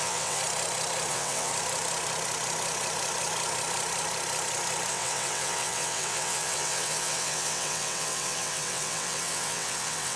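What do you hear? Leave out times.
Car engine idling steadily after a repair, heard close up in the open engine bay, with a faint steady whine running through it.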